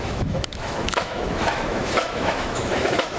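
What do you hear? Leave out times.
Irregular knocks and footsteps on metal bleachers, over a steady background of crowd noise.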